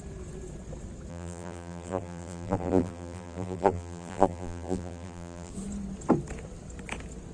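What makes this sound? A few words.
boat hull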